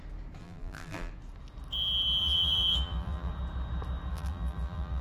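Bridge manoeuvring system console sounding one steady high beep for about a second as main engine control is switched over to the bridge, over a low pulsing hum of ship machinery.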